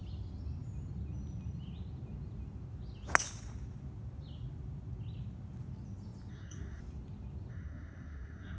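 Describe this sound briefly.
Golf club striking the ball in a full swing.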